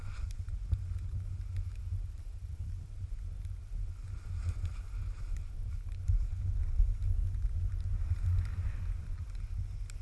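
Low, buffeting wind rumble on the microphone of a pole-held action camera while riding a snowboard downhill, with the board's edge scraping through the snow during turns a couple of times.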